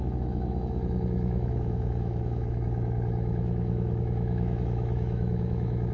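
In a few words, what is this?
engine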